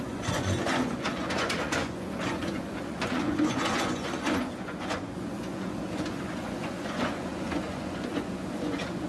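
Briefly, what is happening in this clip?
Diesel engines of two JCB 3DX backhoe loaders running under load, with frequent clanks and knocks as their steel buckets break and scrape concrete and rubble.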